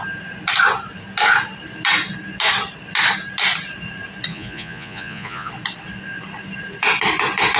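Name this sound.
ladle stirring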